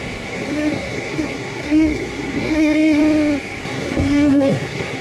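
A flying insect buzzing close to the microphone. Its drone wavers in pitch and loudness as it moves about, breaks off briefly a little past halfway, then comes back louder. A faint steady high drone runs underneath.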